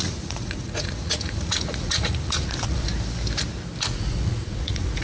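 Irregular wet clicks and smacks from the mouths of a mother cat and her newborn kittens, with a few sharper ticks about two and a half and four seconds in.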